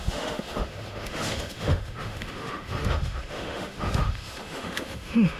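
A racer's hard breathing and footfalls while running, with a short low grunt, falling in pitch, about five and a half seconds in.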